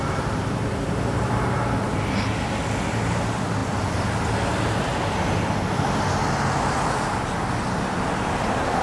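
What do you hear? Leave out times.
Steady road traffic: vehicles passing, the noise swelling and fading as they go by.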